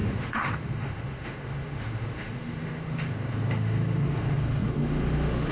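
A knife cutting green chili peppers on a bamboo cutting board, with a couple of sharp taps on the board, over a steady low hum in the background.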